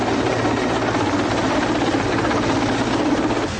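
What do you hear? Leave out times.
Military transport helicopter hovering close overhead, its rotor and turbine engines making a steady, loud drone.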